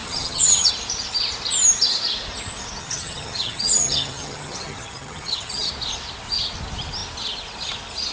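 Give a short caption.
Small birds singing outdoors.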